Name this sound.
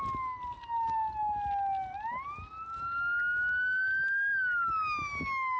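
police siren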